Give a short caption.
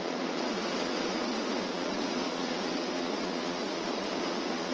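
Steady rush of a small waterfall and rocky mountain stream.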